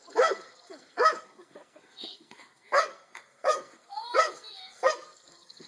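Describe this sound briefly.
A dog barking repeatedly at a skunk it has cornered.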